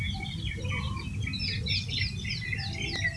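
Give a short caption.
Birds chirping faintly in a fast, busy run of short notes.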